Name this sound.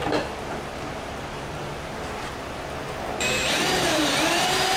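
drill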